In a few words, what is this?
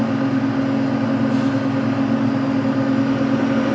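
weaving loom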